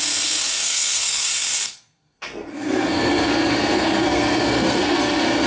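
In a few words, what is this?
safety valve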